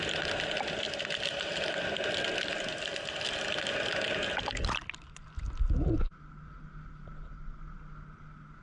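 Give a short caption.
Sound recorded through water by a submerged camera: a steady wash of noise with several humming tones and scattered faint clicks.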